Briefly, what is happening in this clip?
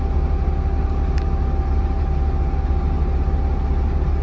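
Volvo B7RLE bus's six-cylinder diesel engine ticking over steadily with a constant hum, heard from inside the saloon.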